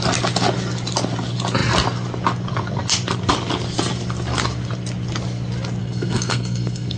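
Handling of a leather-trimmed handbag and its plastic packing: soft rustling with a few sharp clicks and taps, the loudest about two and a half seconds in, over a faint steady low hum.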